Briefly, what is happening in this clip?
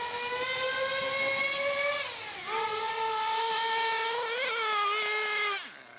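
An HPI Trophy 3.5 RC buggy's small two-stroke nitro engine revving hard and backing off again and again as it laps, its pitch climbing and dropping.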